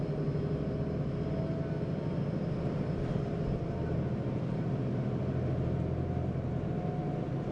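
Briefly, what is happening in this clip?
Cabin sound of a 2010 New Flyer D40LFR transit bus under way, its Cummins ISL diesel engine and Allison six-speed automatic driving.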